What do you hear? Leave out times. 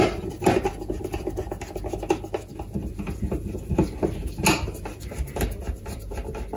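Clicks and knocks of a screwdriver and hands working on a metal ATX computer power-supply case on a wooden workbench, irregular and scattered.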